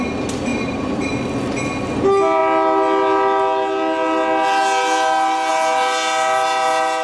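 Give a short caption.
Diesel freight locomotives rumbling past, with thin high squeals from steel wheels on the rails. After a quieter stretch, a locomotive air horn sounds a chord of several notes: two long blasts.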